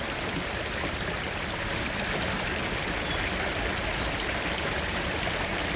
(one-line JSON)
{"title": "Bredeney, Essen, Deutschland - essen, wolfsbachtal, small stream", "date": "2014-04-18 17:30:00", "description": "Im Wolfsbachtal an einem kleinen Bach unter einer Fussgängerbrücke. Das Plätschern des Wassers in der waldigen Stille mit Vogelgesang an einem milden Frühlingstag.\nIn the Wolfsbachtal art a small stream under a pedestrian bridge. The sound of the water in the silence of the forrest with birfds singing at a mild spring day.\nProjekt - Stadtklang//: Hörorte - topographic field recordings and social ambiences", "latitude": "51.39", "longitude": "6.98", "altitude": "90", "timezone": "Europe/Berlin"}